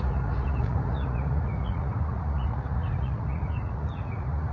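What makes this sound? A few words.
bird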